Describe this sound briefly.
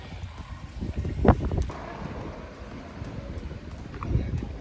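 Wind buffeting the microphone.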